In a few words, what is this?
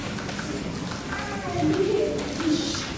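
voice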